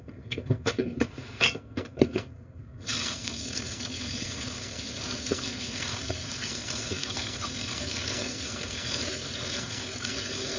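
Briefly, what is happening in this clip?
Kitchen tap running into a sink as pieces of boiled beef are rinsed in cold water.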